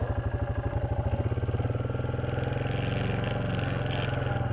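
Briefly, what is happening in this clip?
Four-wheeler (ATV) engine idling steadily close up.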